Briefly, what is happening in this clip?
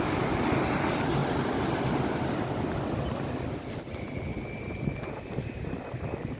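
Steady rush of a river in flood after heavy rain, with wind buffeting the microphone.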